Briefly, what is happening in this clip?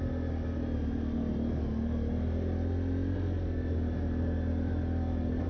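ATV engine running steadily under the rider while cruising a dirt trail, its pitch easing slightly up and down with the throttle.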